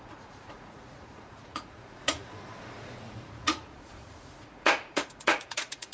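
A few scattered clicks and light knocks as a thin galvalume steel sheet is handled and clamped on a homemade wooden bending brake. About four and a half seconds in, a run of sharp taps begins and quickly speeds up.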